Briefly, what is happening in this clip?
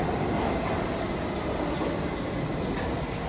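R68 subway train pulling into the station and braking, its wheels rumbling on the rails.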